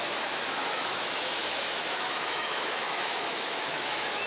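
Steady rush of splashing water from a splash pad's spray jets and fountains pouring into shallow water.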